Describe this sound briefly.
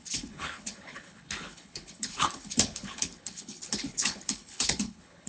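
Two border collies, an adult and an almost 8-week-old puppy, play fighting: scuffling with many short, sharp clicks and knocks and a few brief whines.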